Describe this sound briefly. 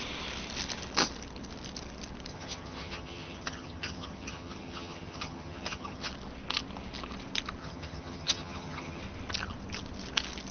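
Close-miked eating of fried chicken: chewing and biting with irregular sharp crunches and mouth clicks.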